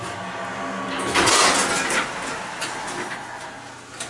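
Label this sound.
elevator door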